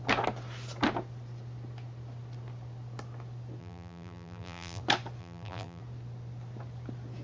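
Pages of a thick old book turned by hand: a few short paper flips and rustles, the sharpest about five seconds in, over a steady low hum.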